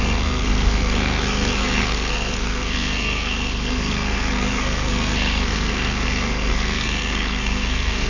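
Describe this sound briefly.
Electric sheep-shearing handpiece running as it cuts through the fleece, a steady mechanical hum with a high whine that wavers as the cutter moves.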